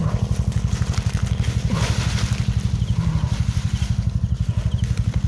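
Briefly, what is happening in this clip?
Crisp lettuce leaves rustling and crackling as whole lettuce plants are pulled up out of the soil by hand. Under it runs a steady, rapidly pulsing low mechanical rumble, like an engine running.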